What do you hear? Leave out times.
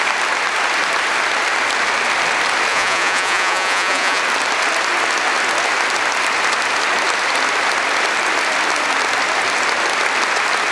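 Large concert-hall audience applauding steadily after an orchestral performance, with a few brief calls heard over the clapping.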